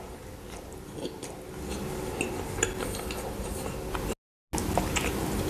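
Close-miked biting and chewing of a soft steamed bun with corn filling: soft wet mouth sounds with small clicks. The sound cuts out completely for a split second about four seconds in.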